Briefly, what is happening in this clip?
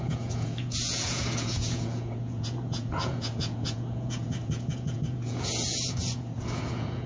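Copic marker nib scratching over paper in quick, short back-and-forth strokes.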